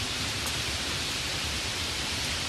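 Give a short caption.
Steady rainfall, an even hiss without breaks or pauses.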